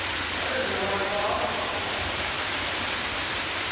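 Water pouring and rushing in a storm drain, a loud steady hiss; a faint voice is heard briefly about half a second in.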